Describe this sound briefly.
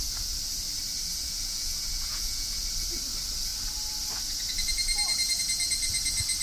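Steady high-pitched chorus of insects in summer woodland.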